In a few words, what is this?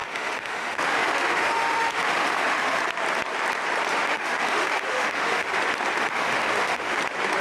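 audience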